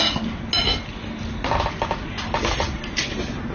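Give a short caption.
Spoon and fork clinking and scraping against a plate while eating.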